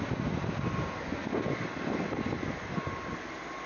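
Boeing 737's jet engines running at idle as the airliner taxis, a faint steady whine, with wind buffeting the microphone in irregular gusts.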